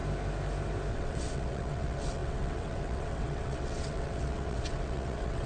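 A steady low machine hum with several held tones runs throughout. Over it come a few brief, soft swishes from a calligraphy brush stroking across the paper, about 1.2, 2.2, 3.5 and 4.5 seconds in.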